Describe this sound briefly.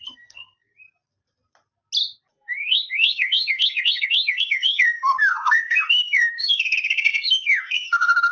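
Male white-rumped shama singing loudly: bursts of fast repeated whistled notes and a buzzy rattling trill, broken by two short pauses.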